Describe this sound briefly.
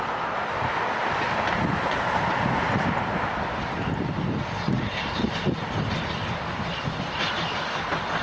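Steam-hauled passenger trains passing on a heritage railway. First a rake of coaches runs by with its wheels clattering over the rail joints.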